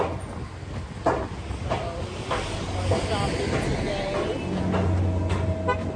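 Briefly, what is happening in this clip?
Street traffic: vehicle engines running with a low rumble that swells a few times, with a few short knocks and background voices.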